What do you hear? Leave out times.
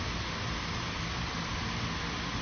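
Steady, even hiss with a faint low hum underneath and no distinct events: room tone and recording noise.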